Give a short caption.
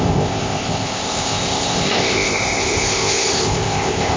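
Hydraulic coil loading car of a decoiler being driven along its rails by its motor and raised by its hydraulic cylinder: a steady machine hum from the drive and hydraulic pump, with a few clunks.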